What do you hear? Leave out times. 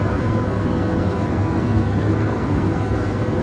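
Steady low mechanical hum of machinery.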